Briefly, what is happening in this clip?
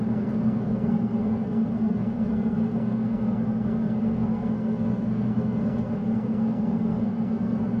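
Kitchen range hood exhaust fan running with a steady low hum, with a few light clicks of the spatula against the wok as the food is stirred.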